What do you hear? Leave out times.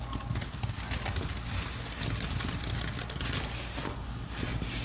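Sponges loaded with a thick, foamy paste of Murphy's Oil Soap, Pine-Sol, soaked soap and baking soda being squeezed and squished, giving irregular wet crackling and popping of the suds, with a steady low hum underneath.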